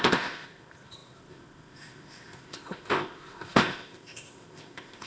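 Steel tools and parts clanking as they are handled while a ball joint press and bolt are set up on a suspension bushing. A loud clatter comes right at the start, then two sharp clanks about three and four seconds in, with light clicks between.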